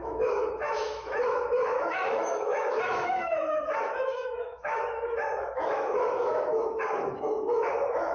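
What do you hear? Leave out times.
Many shelter dogs barking and calling at once, a continuous overlapping din in a hard-walled kennel block, with only brief dips.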